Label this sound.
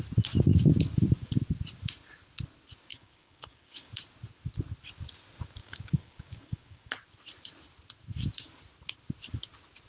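arm strikes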